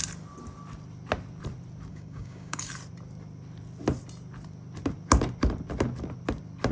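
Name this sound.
rice paddle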